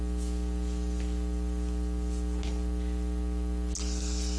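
Steady low electrical mains hum, with one faint click about four seconds in.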